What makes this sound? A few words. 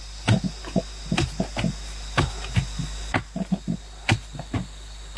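digging stick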